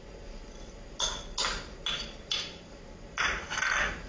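A metal spoon clinking against a small bowl and a stainless-steel mixer jar as chopped ginger and chillies are spooned onto soaked chana dal: about six light, separate clinks, a few with a short ring.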